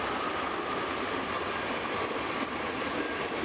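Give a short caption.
Freight train of covered hopper cars rolling steadily past a grade crossing, a loud, even rumble of steel wheels on the rails.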